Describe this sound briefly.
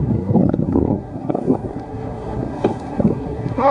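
Hooked seabass splashing and thrashing at the water's surface beside the boat as it is brought into a landing net, over steady wind and water noise with a faint steady hum underneath.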